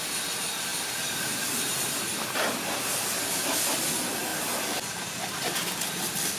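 Steady hiss of a water jet from a hose spraying onto and around a motorcycle, with faint spattering ticks now and then.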